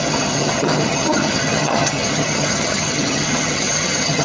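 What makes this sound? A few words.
tram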